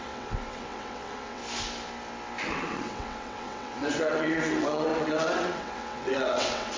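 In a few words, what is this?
speech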